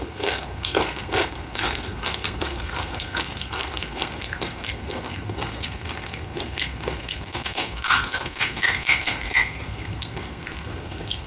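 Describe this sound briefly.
Close-up mouth sounds of chewing crisp, hollow fried puris of panipuri.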